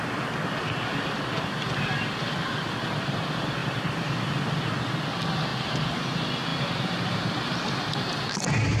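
Steady outdoor background hiss. About a second before the end it jumps suddenly to a much louder rushing noise with a deep rumble.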